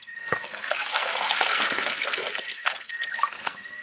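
Shallow river water splashing and sloshing as a hand gropes through it among leaves and stones, feeling for shrimp; busiest in the middle, easing off near the end.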